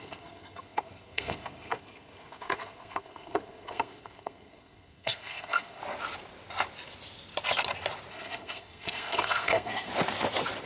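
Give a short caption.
Small plastic clicks and rustling as orange propellers are handled and pressed onto the motor mounts of a DJI drone.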